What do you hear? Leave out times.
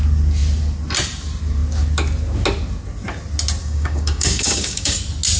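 Metal tools clicking and clanking on a car's rear brake caliper bracket as its bolts are fitted with a ratchet and locking pliers.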